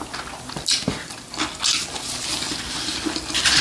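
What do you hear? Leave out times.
Close-up eating sounds of jokbal (braised pig's trotters): irregular wet clicks and smacks of chewing, with the rustle and tearing of the meat pulled apart by plastic-gloved hands and light knocks on plastic containers.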